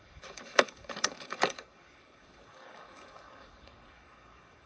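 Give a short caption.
RC scale crawler shifting on a rock slab, its tyres and chassis knocking against the stone.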